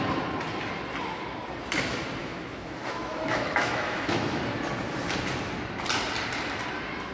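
Puck, stick and board impacts of a youth ice hockey game: a loud knock at the start, then several more sharp knocks a second or two apart, over steady rink and crowd noise.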